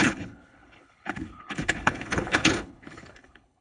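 Mechanical clicking and clacking from a Panasonic VHS VCR, with a faint thin whine: a couple of clicks at the start, a short pause, then a dense run of clacks for about a second and a half that dies away before the end.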